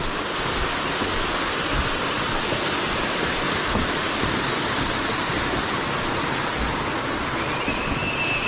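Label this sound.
stream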